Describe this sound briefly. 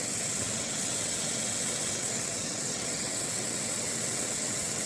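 Lego vacuum engine running at a low idle, its flywheel spinning and its plastic parts making a steady, rapid clatter.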